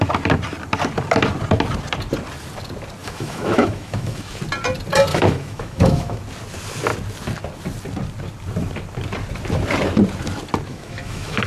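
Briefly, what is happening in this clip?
Goats' hooves tapping and clattering on wooden platform boards as the herd moves about.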